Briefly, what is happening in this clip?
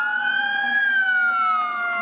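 Fire engine sirens wailing. One tone sweeps slowly up, down and up again.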